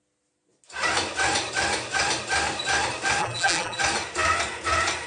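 A homemade large solenoid engine, an electromagnet coil pulling a steel-rod piston that turns a flywheel, starting about half a second in when connected to its 20 V battery. It then runs steadily, with a knock and a brief buzz on every stroke, about two and a half strokes a second.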